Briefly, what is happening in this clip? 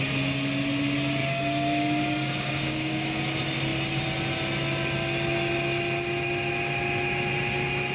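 Eurocopter EC120 Colibri's turboshaft engine and rotor running up on the ground, heard from inside the cockpit.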